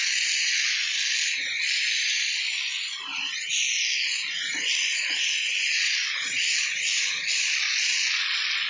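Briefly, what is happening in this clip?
Shark handheld vacuum running with its crevice tool on carpet: a steady high-pitched whine and hiss, with scattered ticks and crackles as the nozzle sucks up glitter and grit.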